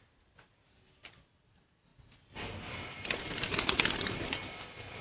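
Domestic pigeons: a few faint clicks, then about two and a half seconds in a sudden louder stretch of wing flapping and rustling.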